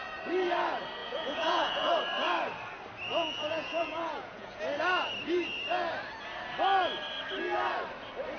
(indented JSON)
{
  "title": "Pl. Bellecour, Lyon, France - Lyon 1995",
  "date": "1995-11-24 10:00:00",
  "description": "Lyon 1995 - Manifestations contre le plan \"Juppé\" - réforme des retraites et de la Sécurité Sociale\nLes grèves de 1995 en France contre le plan Juppé de 1995 furent à leur époque les plus importantes depuis celles de Mai 682. Le nombre moyen annuel de jours de grève en 1995 a été six fois supérieur à celui de la période 1982-19943. Du 24 novembre au 15 décembre, des grèves d'ampleur ont eu lieu dans la fonction publique et le secteur privé contre le « plan Juppé » sur les retraites et la Sécurité sociale. Le mouvement social de l'automne 1995, souvent réduit à la grève des transports publics, très visible et fortement médiatisée, a concerné également les grandes administrations (La Poste, France Télécom, EDF-GDF, Éducation nationale, secteur de la santé, administration des finances, ...).",
  "latitude": "45.76",
  "longitude": "4.83",
  "altitude": "172",
  "timezone": "Europe/Paris"
}